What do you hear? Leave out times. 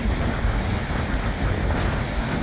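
Wind buffeting the microphone over the steady low rumble of a ferry under way, with water churning in its propeller wake.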